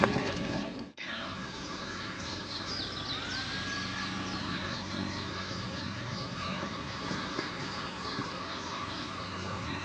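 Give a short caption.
Water running and splashing at a temple's stone purification basin, with a few knocks of ladles.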